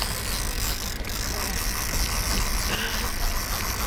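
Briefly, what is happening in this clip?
Wind buffeting the microphone on an open boat: a loud, gusting low rumble.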